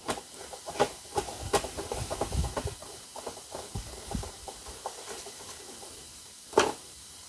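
Small scattered clicks, taps and scrapes of fingers handling a pan head screw and working it into an access hole in an MDF board, with one sharper knock about six and a half seconds in.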